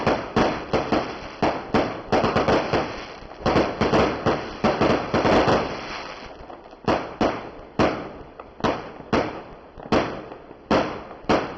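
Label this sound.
fireworks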